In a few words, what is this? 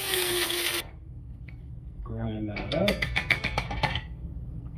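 coffee grinder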